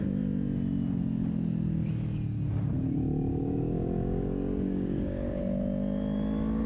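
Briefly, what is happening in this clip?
Kawasaki Ninja 400's parallel-twin engine heard from on board at speed. Its pitch climbs and falls again and again as the throttle is opened and rolled off through the corners, with several quick drops in pitch.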